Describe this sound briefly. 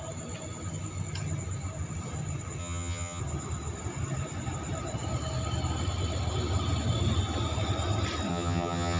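Hitachi diesel-electric locomotive No. 4504 approaching at the head of a train.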